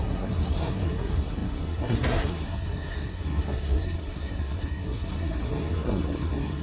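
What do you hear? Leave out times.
Electric train running along the line, heard from inside the front car: a steady low rumble.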